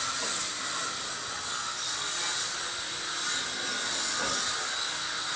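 A steady, loud hiss with no speech in it.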